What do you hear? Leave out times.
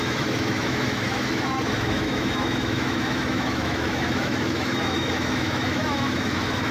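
Fire truck engine running steadily at a constant pitch, under the chatter of a crowd.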